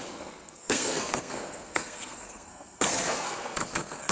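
Fireworks going off at close range: a string of about seven sharp bangs at uneven intervals, each trailed by a dense crackling hiss.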